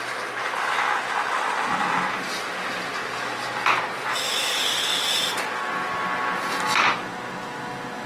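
Servo motors of a small 3D-printed robotic arm whirring as it swings and tilts a cup, with two sharp clicks, one about three and a half seconds in and one about six and a half seconds in.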